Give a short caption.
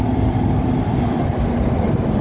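Caterpillar 140K motor grader's diesel engine running steadily under load while its blade cuts and spreads gravel.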